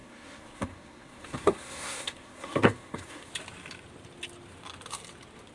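Someone eating noodles with wooden chopsticks: a run of sharp clicks and knocks from the chopsticks and bowl, the loudest nearly halfway through, with a short hiss of eating noise around two seconds in.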